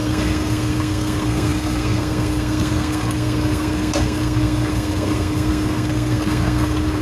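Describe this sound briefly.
Fish curry gravy simmering in a frying pan, a steady bubbling hiss with a constant low hum underneath, while a wooden spatula stirs it.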